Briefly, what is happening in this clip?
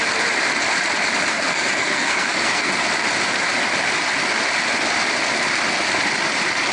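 Water gushing without a break from a deep tube well's outlet pipe and splashing into the round basin below it: a steady rushing splash.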